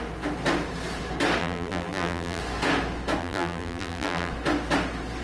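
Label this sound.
clicks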